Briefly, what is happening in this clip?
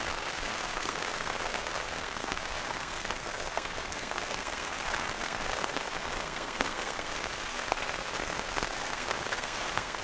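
Heavy rain falling steadily, a dense, even patter of drops.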